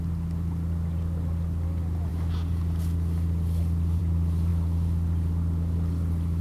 奎璧山地質公園, Penghu County - The distant sound of fishing vessels
The distant sound of fishing vessels
Zoom H2n MS+XY
Penghu County, Huxi Township, 21 October